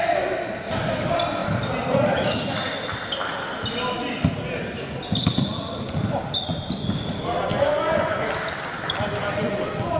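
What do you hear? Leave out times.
Live basketball game sound in an echoing gym: a ball bouncing on the hardwood, sneakers squeaking, and players and onlookers shouting.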